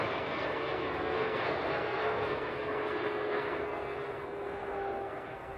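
Passenger jet airliner's engines running loud and steady, with a whine in them that glides slowly down in pitch. The sound eases a little toward the end.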